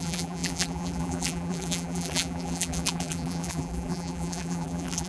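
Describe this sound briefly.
Hands kneading and squeezing sticky slime packed with foam beads: a steady stream of small wet clicks and crackles over a low, even hum.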